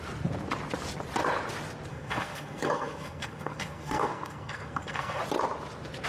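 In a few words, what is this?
tennis ball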